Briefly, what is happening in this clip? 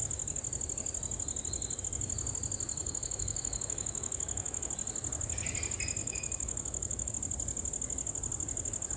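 Steady high-pitched drone of insects, unbroken throughout, with a few faint chirps now and then.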